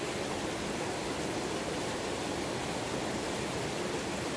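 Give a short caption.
Shallow mountain stream rushing over rocks and small cascades, a steady, even wash of water noise.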